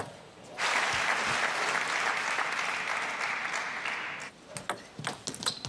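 Table tennis ball clicking off the bats and table in a quick rally, then the arena audience applauding for about four seconds once the point is won. The applause drops away and more ball strikes follow near the end.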